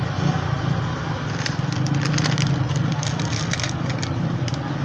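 Scattered sharp crinkles and crackles of a foil seasoning sachet being handled and torn open, over a steady low hum.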